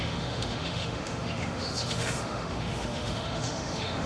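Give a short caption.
Outdoor garden ambience: small birds chirping and trilling on and off, faint and high, over a steady low background noise.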